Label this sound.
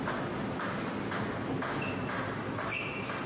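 table tennis ball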